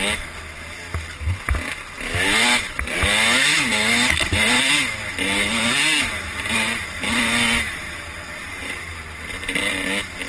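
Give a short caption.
Motocross dirt bike engine revving up and down again and again as the rider opens and shuts the throttle, heard from the rider's own camera. Several loud stretches of rushing noise come when it is pulled hardest.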